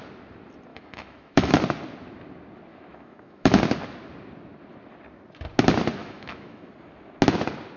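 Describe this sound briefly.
Large aerial fireworks display.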